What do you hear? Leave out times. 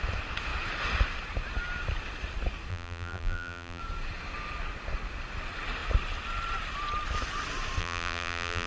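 Shallow sea water lapping and sloshing around a camera held at the waterline, with low wind rumble and buffeting on the microphone.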